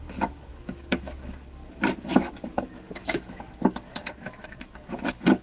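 Irregular small clicks, taps and light scrapes of a drawer rail and the small screw of a metal binding post being handled against a particle-board closet-organizer panel while the holes are lined up.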